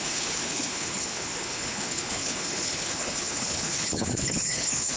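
Steady hiss of heavy hurricane-band rain falling. About four seconds in, a gust of wind rumbles on the microphone, with a few faint high pings.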